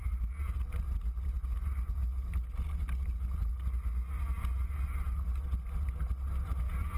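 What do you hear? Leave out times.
Mountain bike rolling fast along a dirt trail: a steady, loud low rumble of wind on the microphone, with the tyres running over the dirt and small rattles from the bike over the bumps.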